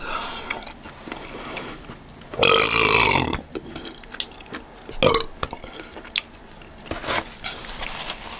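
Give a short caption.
A woman burping loudly several times into a close microphone after a drink.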